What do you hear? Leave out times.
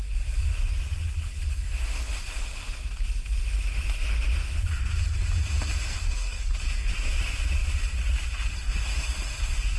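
Wind rumbling on an action camera's microphone during a snowboard run downhill, with the board's edge hissing and scraping over groomed snow.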